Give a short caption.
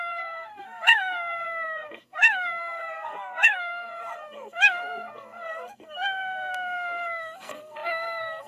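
Newborn Bernese mountain dog puppy whimpering and squealing in its sleep.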